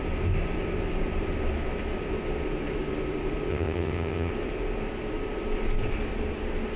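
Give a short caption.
Cabin noise of an Ikarus 412 trolleybus under way.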